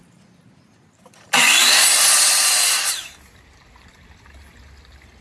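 DeWalt sliding miter saw cutting through a Douglas fir 2x4: a single short cut that starts suddenly about one and a half seconds in and stops after about a second and a half.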